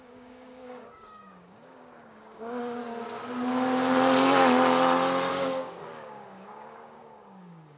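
Rally car's engine at full throttle, coming up fast and passing close, loudest about four to six seconds in. As it pulls away the engine note drops and climbs again twice as it shifts through the gears, fading up the road.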